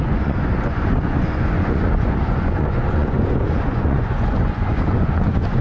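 Steady wind buffeting a GoPro's microphone as a racing bicycle rides at speed, with road noise underneath.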